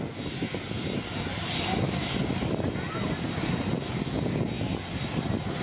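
Gulfstream G-IV business jet's twin Rolls-Royce Tay turbofans running at taxi power: a steady rumble with a thin high whine over it.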